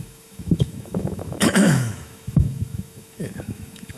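A single loud cough-like burst from a person about one and a half seconds in, among a few low knocks, the sharpest just after it.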